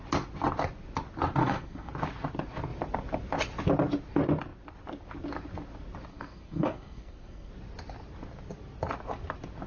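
Irregular small metallic clicks, scrapes and knocks as a screwdriver tip pries at the metal plates of a planner's ring mechanism. The loudest knocks come about three and a half seconds in, and there is a quieter stretch before more clicking near the end.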